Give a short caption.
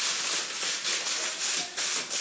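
Bubble wrap rustling and crinkling under hands as it is smoothed and pressed over a flat panel, in irregular crackles.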